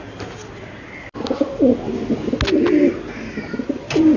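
Domestic pigeons cooing in repeated low, bending calls, starting about one and a half seconds in, with two sharp clicks among them.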